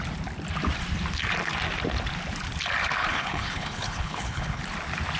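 Small waves lapping and washing at a pebbly water's edge, with two louder washes about a second and a half and two and a half seconds in.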